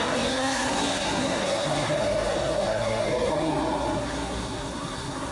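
Electric motor and propeller of an OMP Super Decathlon RC plane whining in flight. The pitch holds steady and rises slightly, then drops and fades away about four seconds in.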